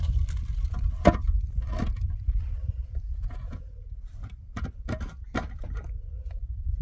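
Concrete hollow blocks being set into a dirt trench: gritty scraping of block on soil and stones, a sharp knock about a second in, then a run of small knocks and trickling grit, over a low steady rumble.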